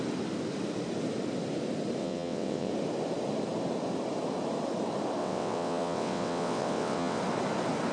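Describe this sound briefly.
Heavy Pacific surf breaking and washing through rocks onto the beach: a continuous rush of white water.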